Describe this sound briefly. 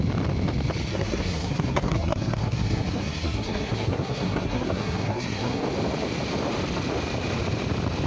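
Motorcycle riding at steady speed on the open road.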